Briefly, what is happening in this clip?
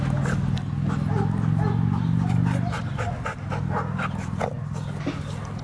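A dog panting.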